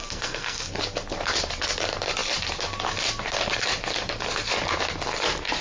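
A large kraft-paper envelope being torn open by hand, the stiff paper crinkling and ripping in short, irregular strokes.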